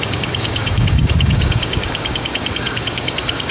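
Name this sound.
prinia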